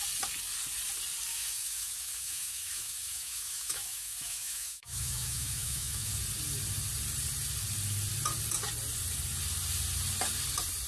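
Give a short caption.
Sliced meat sizzling in hot oil in a wok while a metal spatula stirs it, with a steady frying hiss and scattered sharp clicks and scrapes of the spatula against the pan.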